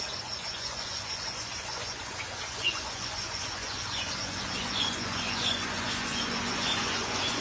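A steady, high-pitched insect trill over the low, even rush of flowing stream water, with a few faint scattered chirps.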